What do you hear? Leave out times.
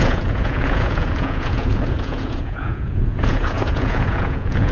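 Heavy wind buffeting on the microphone with the rumble and clatter of a downhill mountain bike running over rough trail.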